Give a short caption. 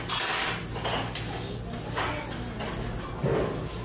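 Metal spoons and chopsticks clinking and scraping against bowls and stone pots at a meal table: a few sharp clinks.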